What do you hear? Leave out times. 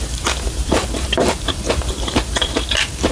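A person eating rose tteokbokki and noodles.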